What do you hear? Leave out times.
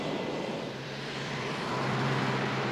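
Jet aircraft engine noise with a thin high whine.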